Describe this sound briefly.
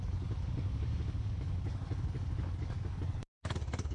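Off-road vehicle engines running on a dirt trail.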